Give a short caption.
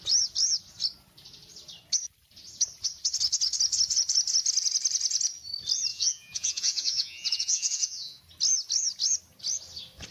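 Male olive-backed sunbird singing hard.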